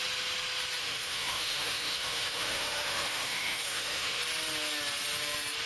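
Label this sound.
angle grinder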